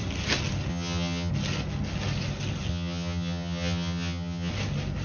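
Clear plastic bag crinkling and rustling in a run of small crackles as a new spinning reel is handled and unwrapped from it.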